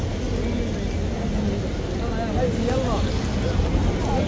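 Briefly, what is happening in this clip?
Outdoor ambience: a steady low rumble.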